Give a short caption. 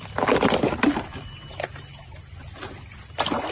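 Water and gravel sloshing in a plastic gold pan as material is washed in muddy water.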